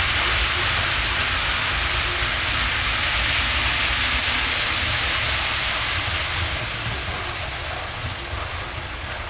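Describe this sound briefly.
A model train headed by two SD60M model diesel locomotives running on the layout's track: a steady rolling hiss of wheels and motors.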